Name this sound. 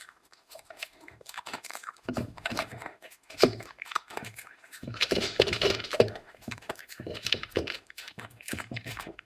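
dog chewing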